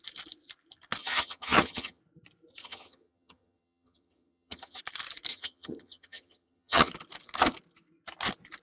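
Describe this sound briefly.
Foil wrappers of football trading card packs crinkling and tearing as they are opened by hand, in irregular crackly bursts.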